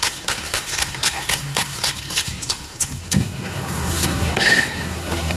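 A knife chopping spring onions on a wooden chopping board, with quick regular cuts of about four a second that stop a little past halfway.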